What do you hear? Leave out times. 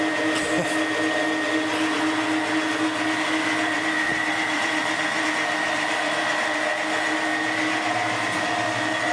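Chester Craftsman lathe running at a constant speed, driven by a 2.6 kW three-phase induction motor fed from a variable-frequency drive: a steady machine drone with a high whine over it, unchanging in pitch.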